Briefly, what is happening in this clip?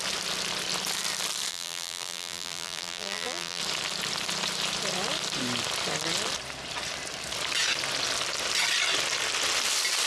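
Sliced onions, tomatoes and green chillies sizzling in hot oil in a large iron kadai, stirred with a metal spatula that scrapes and knocks against the pan.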